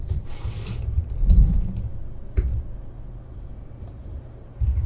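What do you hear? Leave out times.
Computer keyboard typing: irregular runs of quick key clicks with short pauses between them.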